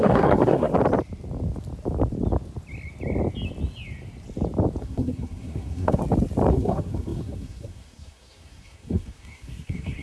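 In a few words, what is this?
wind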